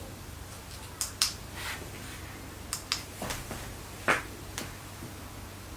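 Handling noise from a handheld camera gimbal: about seven sharp clicks and knocks at uneven times, some in close pairs, the loudest about four seconds in, over a low steady hum.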